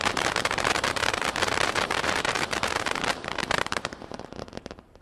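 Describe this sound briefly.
Giant volcano-type ground firework fountain.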